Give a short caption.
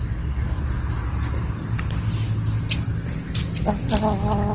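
A hen clucking.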